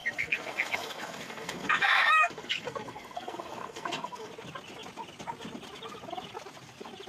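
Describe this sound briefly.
Chickens clucking.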